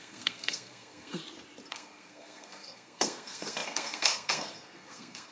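Ragdoll kittens' paws running on a hardwood floor: a scatter of light taps and knocks, with a louder cluster of thumps a little past the middle.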